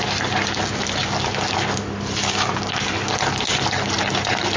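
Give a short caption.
Silicone spatula stirring a thick, gritty paste of butter, icing sugar, egg and chopped pistachios in a glass bowl: an irregular run of soft wet scrapes and clicks against the glass, over a faint steady low hum.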